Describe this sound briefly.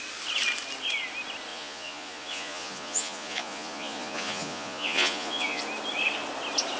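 Bees foraging in a flowering holly tree, a faint steady hum, with birds chirping throughout. A few sharp clicks.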